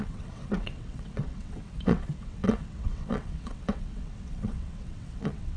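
Close-miked chewing of a mouthful of Barsuk ('Badger') lump chalk, with short crunches at a steady pace of about one every two-thirds of a second.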